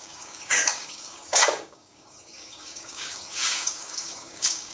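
Wet, freshly washed raw chicken pieces being dropped by the handful into a metal cooking pot: about four short wet slaps and splashes, the second the loudest.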